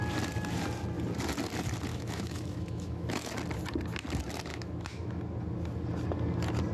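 Plastic produce bags and cling wrap crinkling and rustling as hands rummage through a box of fruit and vegetables, with irregular crackles throughout.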